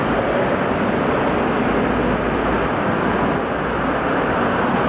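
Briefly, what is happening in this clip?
Steady, dense background noise of a large indoor shopping arcade, with no distinct events standing out.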